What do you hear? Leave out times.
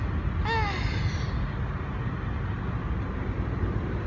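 Steady low rumble of a car's road and engine noise heard inside the cabin.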